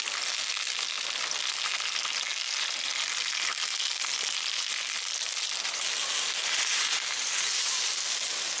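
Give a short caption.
Sausages frying in a flat pan over a small wood fire: a dense, steady sizzle and crackle.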